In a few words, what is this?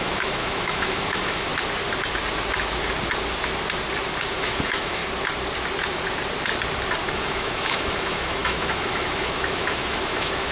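bamboo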